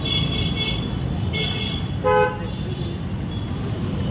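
Vehicle horns honking in street traffic: a few short high honks in the first two seconds, then a lower, louder honk a little past two seconds, over a steady traffic rumble.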